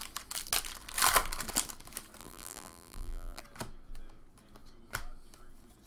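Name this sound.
card pack wrapper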